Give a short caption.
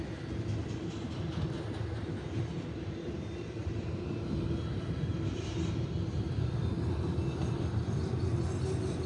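Freight cars of a BNSF intermodal train rolling past close by, spine cars carrying truck trailers: a steady, loud rumble of steel wheels on the rails with a constant hum.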